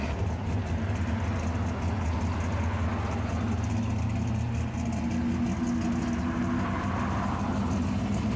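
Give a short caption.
Hot-rodded 1960s Chevy II Nova's engine running at low speed as it pulls out.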